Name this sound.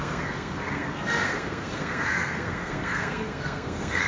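crow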